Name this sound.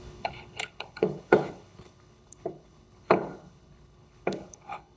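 tool handling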